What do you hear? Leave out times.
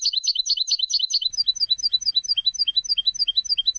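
A small songbird singing: one short rising note.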